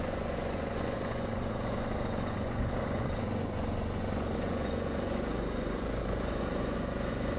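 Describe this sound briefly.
ATV engine running steadily while riding, heard close up from on board, its pitch holding nearly level with small shifts now and then.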